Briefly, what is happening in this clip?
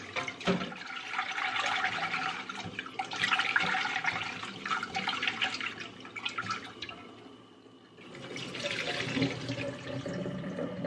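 Rice being washed in a pot under a running kitchen tap, rinsed over and over.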